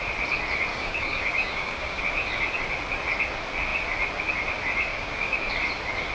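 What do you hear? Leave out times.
A chorus of frogs calling continuously: many overlapping calls merge into one dense, unbroken trilling, with scattered higher calls standing out now and then.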